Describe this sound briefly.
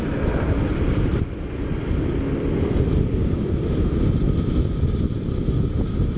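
Motorcycle engine running while riding along a street, its pitch rising and falling with the throttle.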